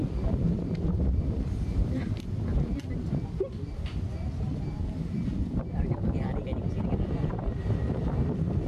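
Strong wind buffeting the microphone: a heavy, uneven low rumble with no steady pitch.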